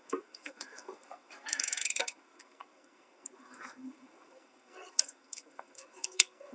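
Ratchet wrench clicking in a quick even run about one and a half seconds in, with scattered light metallic clicks and taps around it, while head bolts on a HEMI V8 cylinder head are tightened a further 45 degrees.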